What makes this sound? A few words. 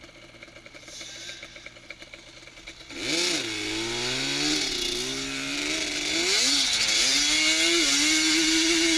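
ATV engine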